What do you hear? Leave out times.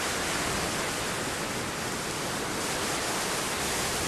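Ocean surf.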